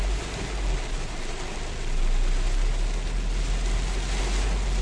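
Very heavy rain beating on a car's roof and windshield, heard from inside the cabin, over a steady low rumble; the rain gets a little louder about one and a half seconds in.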